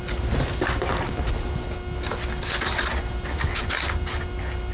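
Hands sprinkling and spreading chopped walnut-and-sugar filling over phyllo dough in a parchment-lined baking pan: irregular soft scratches and rustles, a few a little louder in the second half.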